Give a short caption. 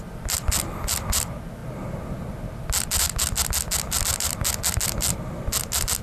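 Typing on a smartphone's on-screen keyboard.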